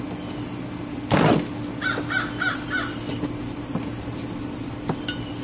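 About one and a half seconds in, a brief loud clatter of metal as the injection pump and tools are handled on the table. After it a bird gives a quick series of short rising-and-falling calls, then a few more near the end, over a faint steady hum.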